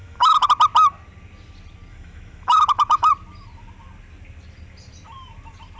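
Zebra dove (perkutut) calling: two loud runs of about five quick cooing notes each, the second about two seconds after the first. Faint chirping goes on in between.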